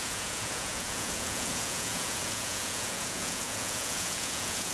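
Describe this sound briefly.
Heavy thunderstorm rain pouring steadily.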